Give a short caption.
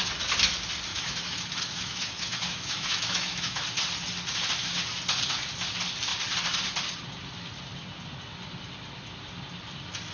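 Hot-metal line-casting typesetting machine running as the operator types.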